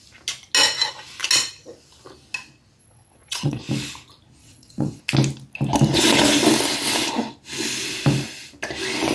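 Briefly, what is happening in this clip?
A fork clinking and scraping on a plate in scattered short knocks.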